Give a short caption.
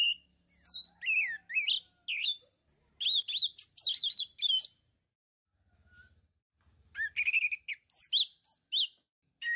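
Orange-headed thrush (anis merah) singing: phrases of clear, quick whistled notes sliding up and down, some ending in a run of rapid repeated notes, with short pauses between phrases.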